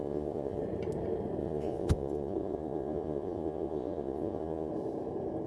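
Foundry furnace burner running with a steady rushing noise while a steel rod scrapes slag from the crucible of molten aluminum. There is a single sharp tap a little over one and a half seconds in.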